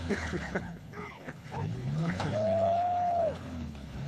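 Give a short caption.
Jeep Cherokee XJ engine revving hard as it climbs a muddy, rutted slope, its pitch rising and falling several times as the driver works the throttle, with the tyres churning in the mud.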